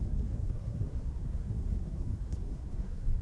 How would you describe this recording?
Sitting in the meadow with microphone facing to the park. Listing to birds left and right seemingly undisturbed by noise pollution. Recorder: Tascam DR-05